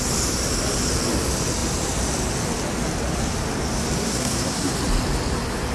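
Steady rushing background noise with a hiss high up, with no clear single source.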